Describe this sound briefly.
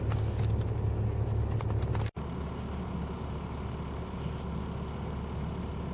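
An engine idling steadily, with a pick and shovel chopping and scraping at hard soil over the top.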